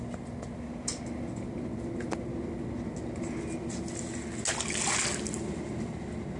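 A 10-inch hard-plastic glide bait landing in a swimming pool about four and a half seconds in: a sharp smack and a brief splash. A steady low hum runs underneath.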